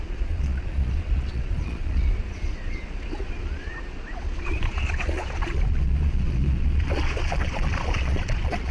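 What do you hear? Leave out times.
Wind rumbling on the microphone and water lapping against a small boat, with scattered handling clicks and short bird chirps.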